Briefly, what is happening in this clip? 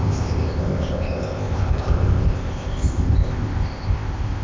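Wild birds chirping.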